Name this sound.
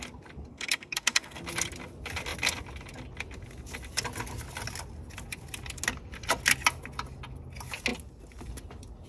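hand tools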